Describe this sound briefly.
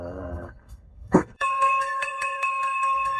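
A dog growling low in two long stretches, with a short louder vocal outburst between them and a few sharp clicks.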